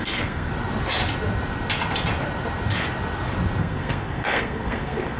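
Sparse, irregular metallic clicks and ticks, about seven in all with the strongest about four and a half seconds in, from a 5 mm Allen key working the bicycle seat-post clamp bolts loose and the saddle being worked free of the clamp.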